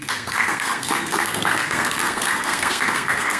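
A small group of people applauding, a steady dense patter of hand claps.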